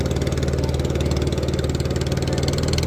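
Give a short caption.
Engine of a small wooden motorboat running steadily under way.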